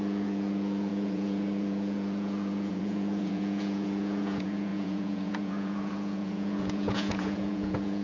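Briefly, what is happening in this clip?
Steady low mechanical hum.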